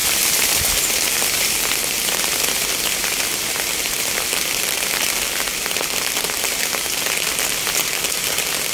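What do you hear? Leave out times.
Steady rain falling on a surface, a dense even patter with many individual drops ticking and a couple of sharper drop clicks.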